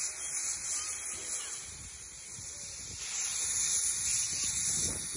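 Steam locomotive venting steam from its cylinder drain cocks: a steady hiss that swells louder about three seconds in, over a low rumble.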